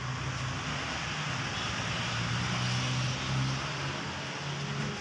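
A motor vehicle engine running with a steady low hum, swelling a little in the middle, over a wash of traffic-like noise.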